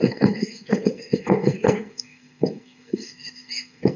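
Handwriting: a series of short, faint, irregular strokes as words are written out by hand.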